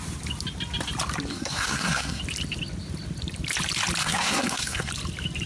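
Hands and a plastic scoop scraping and splashing in shallow muddy water, in irregular splashes that are loudest about three to four seconds in.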